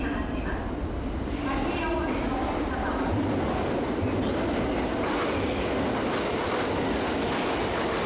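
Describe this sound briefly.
An electric train running into an underground station platform: the rumble and clatter of wheels on rail, with the motors' whine gliding down in pitch as it brakes.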